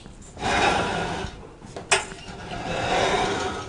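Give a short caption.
Soft rustling of wired ribbon and artificial greenery as a lantern topper arrangement is handled and turned.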